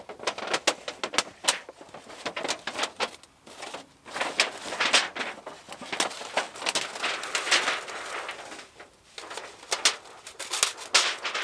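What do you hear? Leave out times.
Thin sheet-metal stove chimney being rolled up by hand into a pipe: the metal sheet crinkles and crackles with a dense run of small clicks and rustles.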